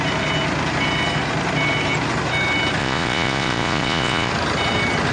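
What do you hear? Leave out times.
Forklift's reversing alarm beeping over and over on a few fixed pitches, with its engine running underneath as it backs away from a container truck.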